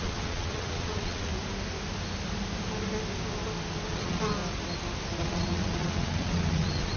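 Flying insects buzzing, a wavering hum of wingbeats that swells and fades.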